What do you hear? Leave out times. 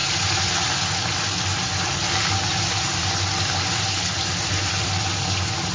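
Food sizzling as it fries in hot oil in a steel wok, a steady hiss with a faint hum underneath.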